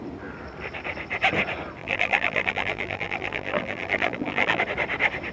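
Hand-held hacksaw blade sawing through the steel wire armour of an armoured power cable, a rasping scrape in quick back-and-forth strokes. It starts about a second in and gets louder after two seconds.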